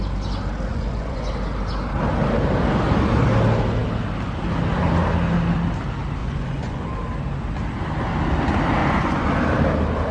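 Road traffic: passing vehicles make a steady noise that swells about three and a half seconds in and again near the end.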